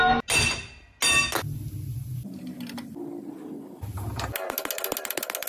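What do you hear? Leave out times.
Metal clanks of a long steel pipe striking the old rear wheel bearing inside the axle tube to knock it out, some strikes ringing.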